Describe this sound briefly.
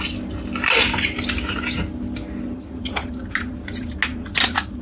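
Knife cutting jelly in a plastic ice-cube tray and scraping the pieces out.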